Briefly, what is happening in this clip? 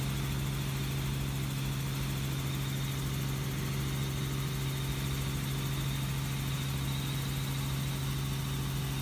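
Helicopter running steadily in flight, heard from inside the cabin: a constant low drone with a faint high whine above it.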